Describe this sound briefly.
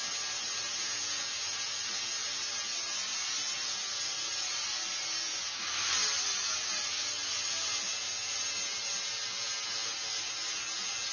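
Electric angle grinder with an abrasive disc grinding the cut edge of a sheet-steel panel, a steady high-pitched whine over a grinding rasp.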